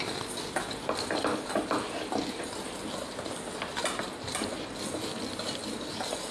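Chapati dough being rolled out with a wooden rolling pin on a wooden board: irregular knocks and clicks of the pin and hands against the board, over a steady hiss.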